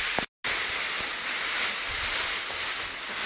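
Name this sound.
aluminium foil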